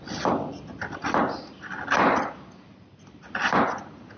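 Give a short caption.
A large serrated knife chopping a block of coconut palm sugar on a bamboo cutting board, shaving it into shreds.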